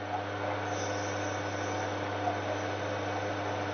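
Metal lathe running with a wide parting tool plunged into the spinning shaft, cutting a groove: a steady motor hum with the hiss of the cut over it, a higher, brighter hiss from about one to two seconds in.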